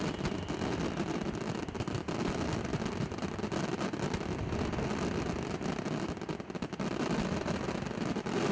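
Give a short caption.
Aerial firework shells bursting in a dense, continuous barrage, the closing salvo of a display.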